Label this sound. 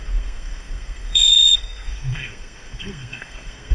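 whistle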